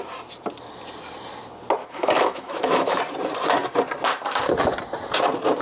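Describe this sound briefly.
Crinkling and crackling as frozen banana and watermelon scraps are handled and pulled apart.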